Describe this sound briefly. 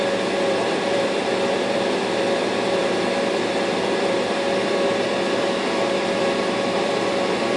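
Laser cutter running as it cuts birch: a steady mechanical hum with a few held whining tones, from the machine's fans and air pump.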